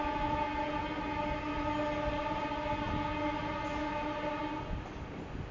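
Train horn sounding one long, steady multi-note blast that cuts off about five seconds in, over the running rumble of the moving train.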